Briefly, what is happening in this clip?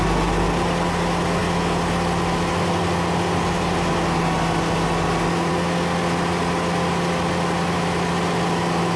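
Engine of road-paving machinery running steadily at a constant pitch.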